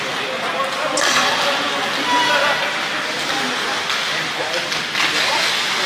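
Live ice hockey rink sound: skates carving on the ice, with one sharp scraping hiss about half a second in, and a few lighter knocks later. Faint voices echo in the arena.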